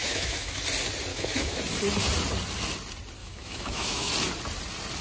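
Plastic trash bags rustling and crinkling as they are pushed and handled, with louder swells about two and four seconds in.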